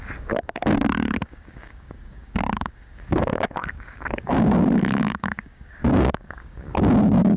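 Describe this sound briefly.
A person's stomach growling: a string of irregular gurgling rumbles, several in a row with short gaps, picked up by a microphone held against the bare belly.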